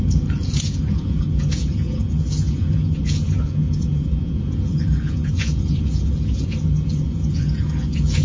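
Face being rinsed with cold water at a bathroom sink: hands scooping and splashing water onto the face, with irregular splashes and drips over a steady low hum.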